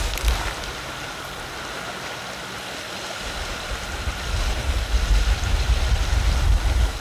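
Wind buffeting the microphone: an uneven low rumble that dies down for a couple of seconds and returns strongly about three seconds in. A few light clicks sound at the very start.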